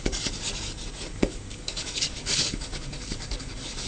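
Pen writing on paper: faint, short scratching strokes in irregular bursts as words are written out.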